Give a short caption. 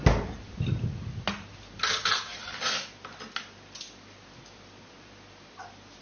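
Dishes and utensils being handled in a kitchen.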